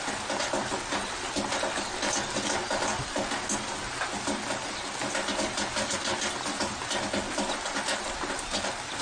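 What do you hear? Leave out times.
Rain running into a gutter.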